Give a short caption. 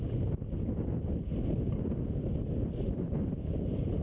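Strong wind buffeting the microphone on a sailboat under sail, a steady low rumble, with water rushing past the hull as the boat drives through the chop.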